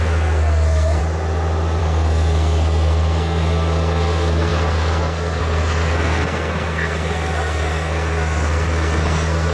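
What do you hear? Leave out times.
Bobcat skid-steer loader's diesel engine running steadily as the machine drives and works its bucket against a brick wall.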